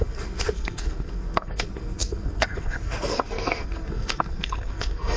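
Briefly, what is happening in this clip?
Close-miked mouth sounds of a person eating braised fish: chewing, lip smacking and sucking, heard as many small irregular clicks and wet smacks.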